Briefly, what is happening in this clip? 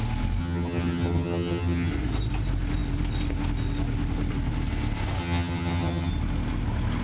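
Rock-crawler buggy's engine running steadily under load as it crawls up a rock ledge.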